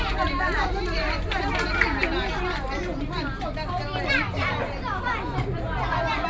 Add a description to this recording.
Community Activities, Many children on the floor painting, Aircraft flying through